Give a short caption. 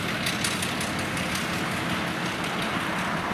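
V/Line Y class diesel shunter's engine running steadily as the locomotive moves slowly along the yard tracks.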